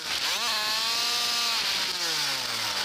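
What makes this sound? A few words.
RC car engine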